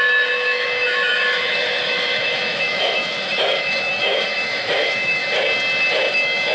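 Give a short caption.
Lionel O-gauge NYC 0-8-0 switcher's RailSounds steam effects.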